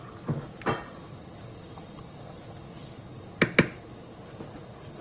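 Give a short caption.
A spoon knocking and clinking against a cooking pot while rice and water are stirred.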